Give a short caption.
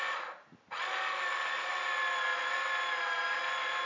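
Small electric motor of a toy pottery wheel running with a steady whine.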